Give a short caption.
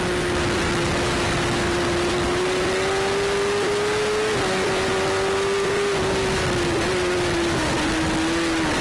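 Sport motorcycle engine heard from a camera mounted on the bike, pulling hard around a race track over heavy wind rush.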